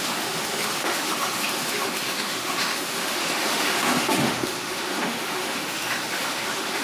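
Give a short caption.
Tempura-battered pieces deep-frying in a fryer of hot oil: a steady crackling sizzle.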